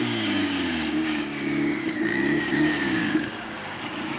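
Turbocharged Honda Civic hatchback's engine being revved in repeated quick blips, the pitch climbing and dropping several times with a thin whine riding above it. It settles to a lower, steadier running near the end.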